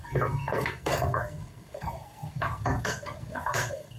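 Several faint, short knocks and scrapes of a bowl and a steel cooking pot as the bowl is emptied into the pot.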